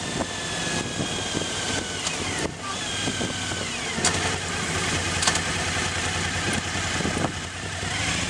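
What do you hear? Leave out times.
Suzuki V-Strom's V-twin engine running steadily at road speed, with wind rush over the microphone.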